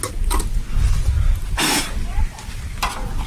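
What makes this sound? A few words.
fire tongs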